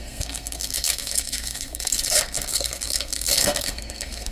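Foil wrapper of a trading-card pack being torn open and crinkled in the hands: faint, irregular crackles, the loudest about three and a half seconds in.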